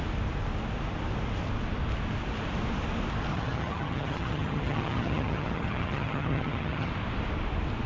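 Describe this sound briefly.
Steady road noise from a car driving on a rain-wet road: tyre hiss on wet pavement over a low rumble.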